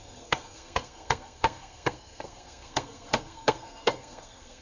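A large knife chopping pieces of big head fish on a round wooden chopping block: about nine sharp chops, two to three a second, with a short pause in the middle.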